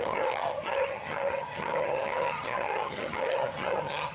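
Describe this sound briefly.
Several dogs barking and yipping, their calls overlapping in a steady, unbroken din.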